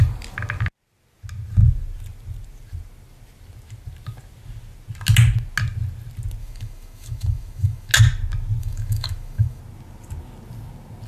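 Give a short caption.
Close-up hand-handling sounds of slime making: scattered taps and clicks as crumbled blush and eyeshadow pieces are handled in a glass container.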